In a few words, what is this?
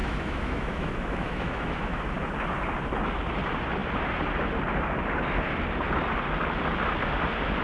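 rumble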